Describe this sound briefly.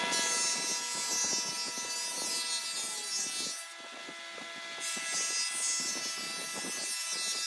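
Jointer running, its spinning cutter head giving a steady whine while a pallet board is fed across it pass after pass, each pass a rough shaving noise that briefly lets up between passes.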